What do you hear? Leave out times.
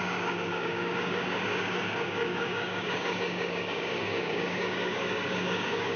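Tractor engines and a tractor-drawn forage harvester running steadily under load while chopping Mombaça grass, a constant drone.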